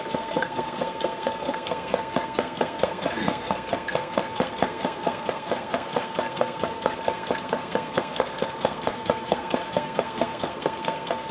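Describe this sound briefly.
Pump of a liquid dispensing system starting up and running.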